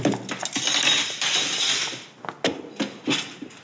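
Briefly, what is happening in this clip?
Stainless steel cafeteria trays and spoons clattering and clinking against a table.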